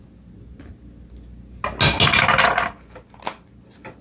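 A deck of tarot cards being riffled: a dense run of rapid clicks that starts suddenly about two seconds in and lasts about a second, with a few light taps of handling around it.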